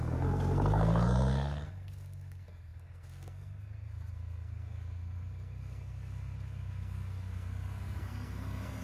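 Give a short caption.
Off-road 4x4 engines working up a steep dirt trail. A Jeep Cherokee's engine grows louder with rising revs as it climbs and passes close.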